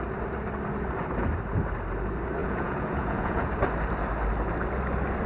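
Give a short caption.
Ford Ranger pickup's engine pulling the truck slowly through deep mud ruts, with wind noise on the microphone.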